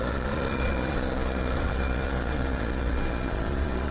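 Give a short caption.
TGV Lyria 2N2 double-deck high-speed train departing past the platform.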